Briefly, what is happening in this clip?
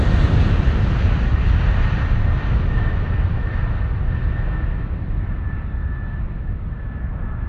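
Airplane cabin noise: a steady low rumble of engines and rushing air that slowly grows quieter and duller.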